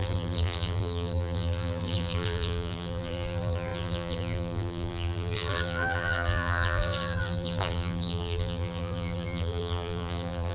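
Outdoor country ambience: a rooster crows once about halfway through, over birds chirping and a steady high insect drone. A slow tune of long held notes runs underneath.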